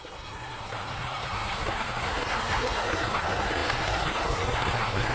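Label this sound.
fountain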